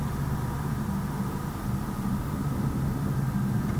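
BMW M4's twin-turbo straight-six engine running at a fairly steady pitch, with road noise, heard inside the cabin.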